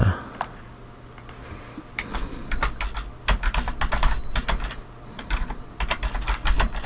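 Typing on a computer keyboard: irregular runs of sharp key clicks, starting under a second in.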